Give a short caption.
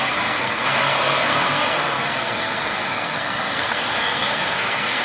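Steady low drone of distant heavy earthmoving machines running while grading a field, with a faint high whine that drifts slowly in pitch.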